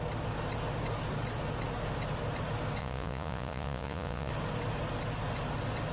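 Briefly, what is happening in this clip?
Semi truck's diesel engine idling steadily, heard inside the empty cab.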